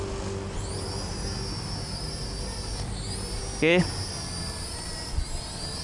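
Visuo Zen Mini quadcopter drone's propellers whining high as it lifts off. The pitch rises about a second in, then dips and recovers twice as the drone holds itself in the air.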